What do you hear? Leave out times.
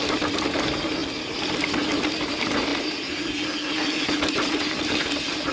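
Yeti SB150 mountain bike descending a rough dirt trail: tyres on dirt and rock, the bike rattling, and rushing air on the rider's camera microphone, with a steady hum underneath.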